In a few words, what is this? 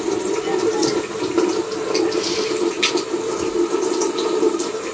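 water tap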